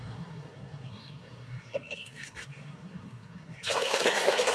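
A hand swishing a plastic toy through a basin of muddy water, splashing, starting about four seconds in; before that only faint small clicks.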